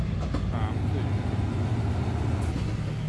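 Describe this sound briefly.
State Railway of Thailand diesel locomotives and their trains passing close by, in several cut-together clips: engines running with a steady low rumble and carriages rolling past on the rails.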